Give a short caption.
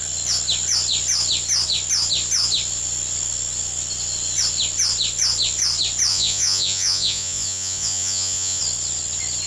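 A songbird singing.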